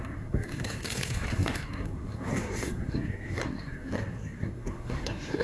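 Crusty baguette sandwich with lemongrass chicken being bitten and chewed: faint crunching and crackling of the bread crust, with a cluster of crackles about a second in.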